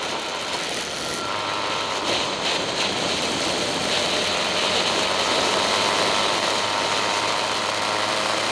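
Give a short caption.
Road vehicle's engine running at road speed under a steady wash of tyre and wind noise.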